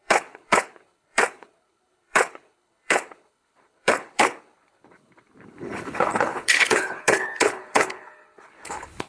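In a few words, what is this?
pistol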